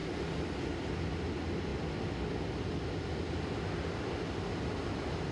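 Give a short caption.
De-icing trucks running and spraying heated de-icing fluid over an airliner: a steady mechanical rumble with a hiss and a faint steady whine, unchanging throughout.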